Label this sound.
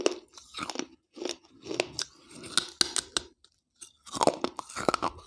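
clay chewing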